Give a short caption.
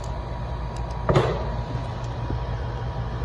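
Fireworks going off out of sight.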